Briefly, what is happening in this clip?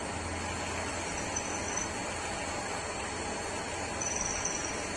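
Falcon CNC lathe running steadily while cutting under flood coolant. The spindle and machine hum under a steady high whine, with coolant splashing over the spinning chuck.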